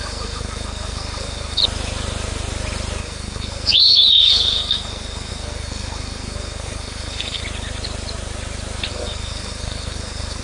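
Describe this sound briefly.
Wild bird calling.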